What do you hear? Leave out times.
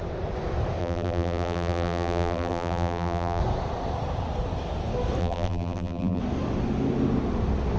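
Car driving: a steady low rumble of road and engine noise.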